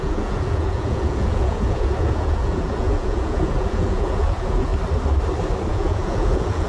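Wind rushing in through the open window of a moving truck, buffeting the microphone with a heavy, unsteady low rumble, over the steady drone of the moving truck.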